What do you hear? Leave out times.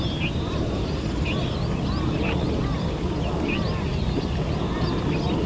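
Small birds chirping over a steady low background noise.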